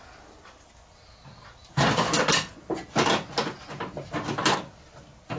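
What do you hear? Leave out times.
Small metal parts clinking and clattering in several short bursts: spanners, nuts and brass bearing parts handled and knocked together while the main bearing caps are taken off a small steam engine's crankshaft.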